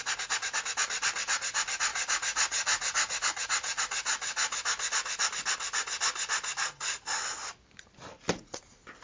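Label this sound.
sanding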